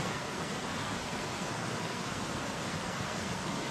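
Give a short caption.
A river in full spate: a steady rush of fast-flowing water.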